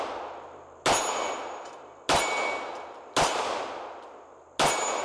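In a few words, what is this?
pistol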